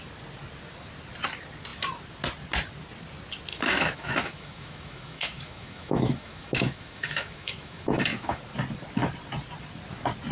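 Irregular plastic clicks and taps of Snap Circuits pieces being handled and snapped onto the plastic base grid, with a few louder knocks about three and a half and seven and a half seconds in.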